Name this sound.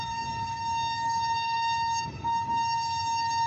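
train horn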